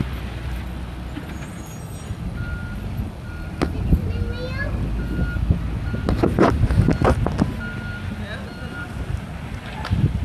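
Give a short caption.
Garbage truck working down the street.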